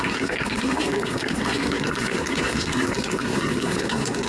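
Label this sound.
simmering sauce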